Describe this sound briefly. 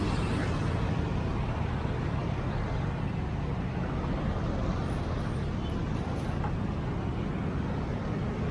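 Street traffic: motor vehicles running past with a steady low rumble.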